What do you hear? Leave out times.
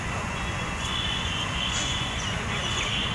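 Outdoor ambience: a steady low rumble with repeated high-pitched chirping calls over it.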